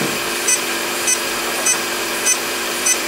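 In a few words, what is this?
hard drive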